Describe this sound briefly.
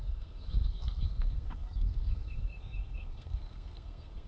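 Wind rumbling on the microphone, with a few soft clicks and crunches as raw green yucca seeds are bitten and chewed.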